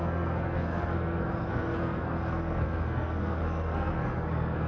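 A loud car driving through a road tunnel, heard from inside the cabin: a steady engine drone with road and tyre noise echoing off the tunnel walls.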